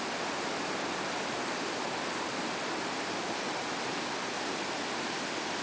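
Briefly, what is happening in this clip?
Alpine mountain torrent rushing and cascading over boulders: loud, steady whitewater noise.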